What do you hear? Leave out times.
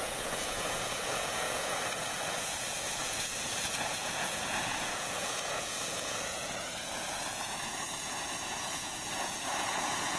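Hand-held spark-spraying firework sticks burning with a loud, steady hiss that has a slowly sweeping, jet-like quality.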